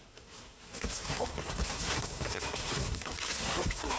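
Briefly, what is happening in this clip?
A person's shoes on a hard office floor.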